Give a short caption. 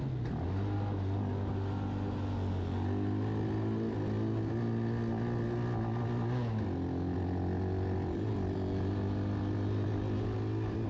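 Taotao ATV engine running steadily under throttle on a dirt trail.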